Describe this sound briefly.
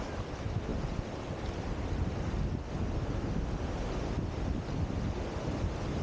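Surf breaking and washing up the beach in a steady rush, with wind buffeting the microphone.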